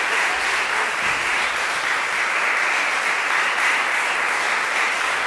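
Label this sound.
audience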